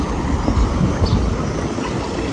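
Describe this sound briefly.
City street traffic: a steady low rumble of cars and heavier vehicles on a wide road, with an engine hum standing out briefly early in the stretch.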